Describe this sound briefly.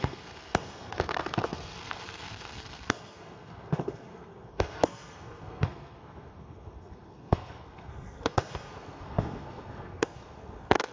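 Fireworks display: aerial shells bursting in an irregular run of sharp bangs, sometimes several close together, each with a short echo.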